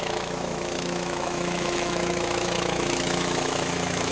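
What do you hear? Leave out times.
Tampa Police Department helicopter flying overhead.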